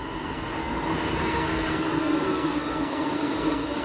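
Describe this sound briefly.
JR East E657 series limited express electric train running through at speed.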